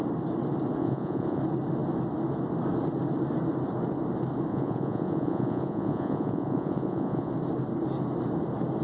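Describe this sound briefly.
Steady cabin noise of a Boeing 737-800 in flight: a deep, even rumble of engines and airflow heard from a seat over the wing.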